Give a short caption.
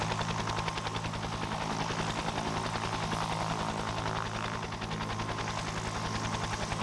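Bell UH-1 Iroquois "Huey" helicopter running on the ground with its two-bladed main rotor turning, giving the type's typical rapid, even blade beat over a steady high whine from its Lycoming T53 turboshaft.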